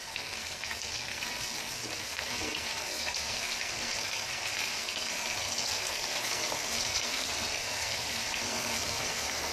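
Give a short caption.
Gujiya deep-frying in hot oil in a kadhai: a steady crackling sizzle of bubbling oil that slowly grows louder as more pastries are dropped in.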